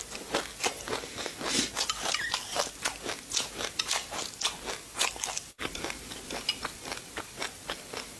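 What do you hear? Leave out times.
Close-up crunchy chewing of a mouthful of sesame seeds and passion fruit.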